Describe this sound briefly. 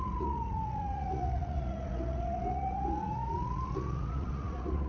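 An emergency vehicle's siren wailing.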